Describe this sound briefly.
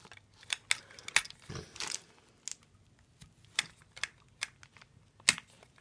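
Screwdriver working the screw of a plastic toy train's battery cover: irregular sharp clicks and short scrapes of the metal tip and the handled plastic.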